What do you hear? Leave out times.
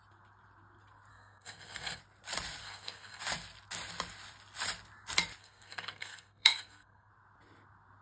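Snack packets and snacks being handled: clusters of sharp clicks and crinkly crackles with short pauses between.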